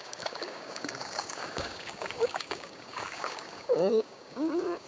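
A small hooked brown trout splashing and thrashing at the water's surface as it is led into a landing net: a run of quick, irregular splashes.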